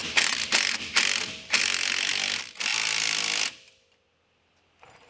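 Cordless impact wrench hammering on a bolt. It comes in a few short bursts, then two longer runs of about a second each, and stops just under three and a half seconds in.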